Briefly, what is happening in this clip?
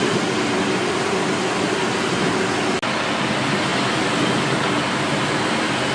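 1878 Goddard & Massey beam engine running: a steady hiss with a faint low hum underneath and no distinct beat.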